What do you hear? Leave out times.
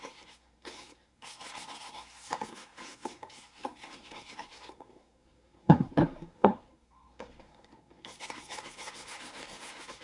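Bristle shoe brush rubbed in quick back-and-forth strokes over the leather of a freshly conditioned dress shoe, in several bouts with short pauses between.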